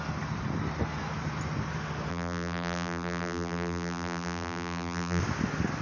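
Road traffic noise: a steady low engine hum over a general road din. Wind buffets the microphone near the end.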